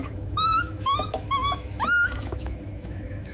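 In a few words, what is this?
monkey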